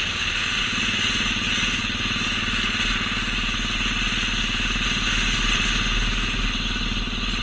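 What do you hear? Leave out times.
Royal Enfield Bullet 350 single-cylinder engine running as the motorcycle rides along at steady speed. The engine note drops and picks up again several times.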